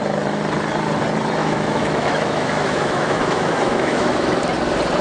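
Open-top off-road truck driving along a shallow river over the stony riverbed, its engine running steadily under a loud, even rush of noise.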